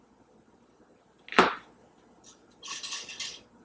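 Handling noises while a topknot bun is being pinned: a single sharp knock about one and a half seconds in, then a brief hissing rustle a little before three seconds that lasts about half a second.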